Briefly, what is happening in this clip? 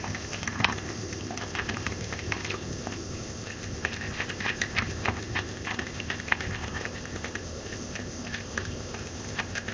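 A spoon stirring curry powder dissolved in water in a pot.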